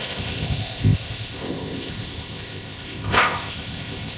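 Plastic basket wire being handled during weaving, over a steady background hiss and low hum. There is a soft knock about a second in and a brief sharp rustle about three seconds in.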